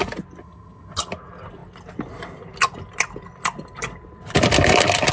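Someone chewing candy corn close to the microphone: scattered small clicks of the mouth working, then a louder, noisier stretch lasting about a second near the end.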